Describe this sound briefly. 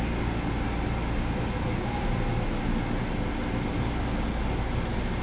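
Nagoya Municipal Subway 2000 series train running underground, heard from inside the car: a steady low rumble of wheels on rail and running gear.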